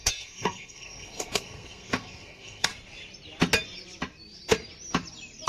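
Heavy butcher's chopping knife hacking beef on a wooden log chopping block: a run of sharp chops, about two a second.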